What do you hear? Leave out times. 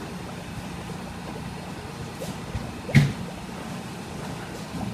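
Steady trickle of water circulating in a live-prawn holding tank, over a low steady hum. A single sharp knock.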